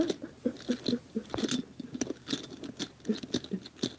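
A person's stifled, breathy giggling in short irregular bursts, mixed with small clicks and rattles from a plastic toy engine being handled.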